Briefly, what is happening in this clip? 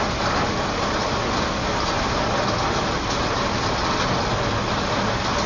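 Heavy rain pouring down steadily onto a paved road, parked cars and a lawn, an even, unbroken hiss.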